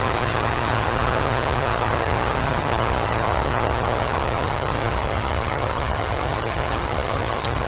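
Steady rushing of a river flowing over rocks and rapids.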